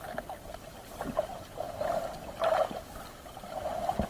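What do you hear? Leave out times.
Muffled underwater sound picked up by a camera swimming over a coral reef: a steady low rush of water, with swells in level and many scattered short clicks and crackles.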